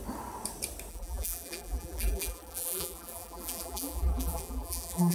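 Small sharp clicks and ticks of a precision screwdriver on the tiny screws and plastic frame of an opened Alcatel One Touch Pixi 3 phone, with low handling knocks. A short, low, steady hum comes in near the end.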